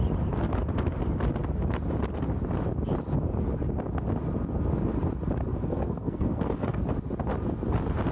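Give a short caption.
Wind rushing and buffeting over the microphone of a moving car, mixed with the car's steady road noise.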